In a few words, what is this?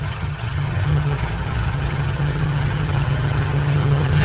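bulldozer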